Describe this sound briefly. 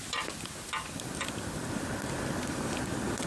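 Wood campfire being fanned with forced air.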